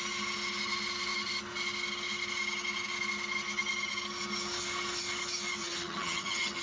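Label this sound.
bandsaw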